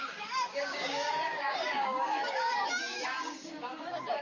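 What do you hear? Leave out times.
Many children's voices chattering and talking over one another in a large hall. The chatter dips briefly.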